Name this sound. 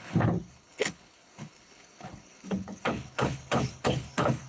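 hammer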